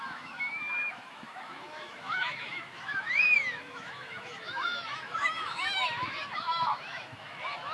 Soundscapes > Urban
A public sports field at lunchtime adjacent a school on an overcast and rainy spring day.
playground, screaming, yelling, children, kids, playing, shouting, ambience, oval